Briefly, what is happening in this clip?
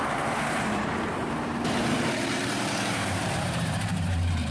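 A string of vintage cars and hot rods driving past one after another, their engines running and revving as they pull away, the engine note rising and falling with each car.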